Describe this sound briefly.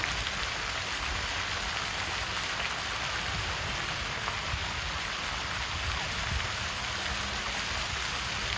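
Pond fountain's water jet falling back onto the water: a steady splashing hiss, with an uneven low rumble beneath it.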